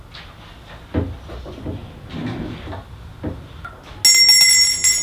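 Soft knocks and shuffling, with a sharper thump about a second in. Then, about four seconds in, a desk service bell is struck rapidly again and again, its rings running together into a loud, continuous ringing.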